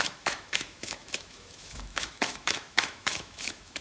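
A deck of tarot cards being shuffled by hand: a quick run of sharp card snaps, about three a second, with a short pause a little before the middle.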